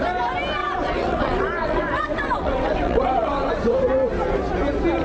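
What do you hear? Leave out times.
Crowd chatter: many people talking at once, tightly packed.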